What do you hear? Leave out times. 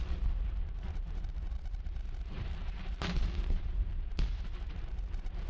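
Demolition explosive charges going off as concrete cooling towers are brought down.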